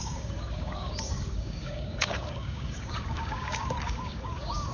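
Water sloshing and splashing from footsteps wading through shallow floodwater, with birds calling in the background.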